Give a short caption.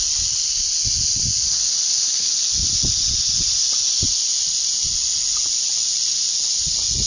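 A mass of rattlesnakes rattling together at their den: a continuous high, hissing buzz with no break. Irregular low rumbles come and go underneath for roughly the first two-thirds.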